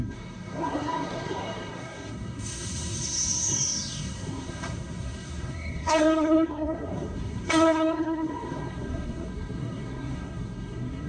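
Sydney electric passenger trains sounding their horns over a steady rumble of train and rail noise. A horn chord sounds for about a second and a half early in the clip, and a high squeal falls in pitch a little later. Past the middle come the loudest sounds: two short horn blasts about a second and a half apart from a train approaching an underground platform.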